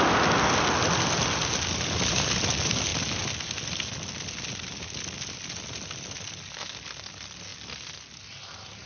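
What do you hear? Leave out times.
A ringing tone fades out.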